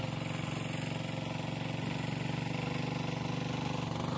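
Small rope-start petrol engine of a tubewell water pump running steadily, with an even, rapid firing beat.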